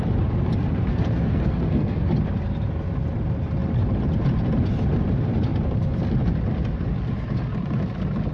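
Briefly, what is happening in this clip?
Ford Capri engine running hard, heard from inside the cabin as the car drives over a rough gravel track.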